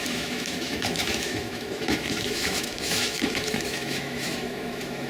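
Bengal cat scrambling on a carpet-covered cat tree: claws scratching and catching in the carpet, with scattered soft knocks and rustles.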